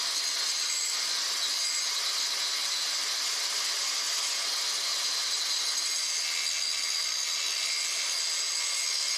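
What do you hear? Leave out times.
Handheld angle grinder running steadily with its disc grinding into the high-carbon steel of an old metalworking file, cutting out the rough shape of a knife blade. The grinding noise is loud, high-pitched and even, with no pauses.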